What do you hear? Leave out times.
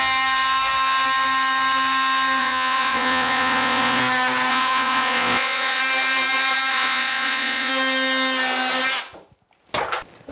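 Oscillating multi-tool with a flat flush-cut blade cutting a wooden cabinet panel flush with the cabinet top.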